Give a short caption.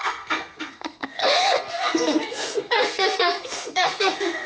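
A woman laughing heartily in repeated bursts.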